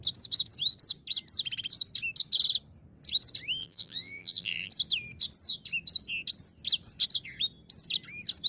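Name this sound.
finch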